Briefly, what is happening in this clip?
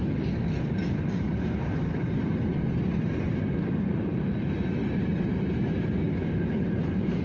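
Freight train of open gondola wagons rolling past close by: a steady rumble of wheels on rail.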